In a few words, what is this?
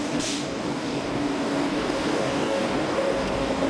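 tram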